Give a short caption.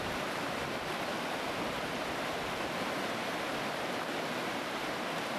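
Whitewater rapids rushing steadily, a constant even roar of churning river water.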